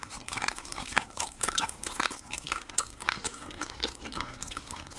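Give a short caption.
Close-miked chewing of crunchy raw seafood sashimi (gizzard shad, spoon worm and abalone): a dense run of small crisp crunches and bites.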